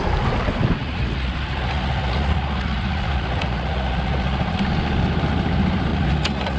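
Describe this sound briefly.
Small boat's outboard motor running steadily as the boat moves along, with a few short clicks.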